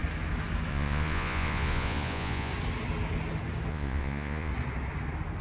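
A road vehicle passing by: a rushing noise that swells to a peak about two seconds in and then fades, over a steady low rumble.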